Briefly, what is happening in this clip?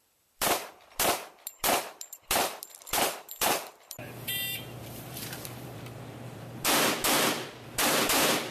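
STI single-stack 1911-style pistol fired in rapid pairs and strings of shots, each shot echoing heavily indoors.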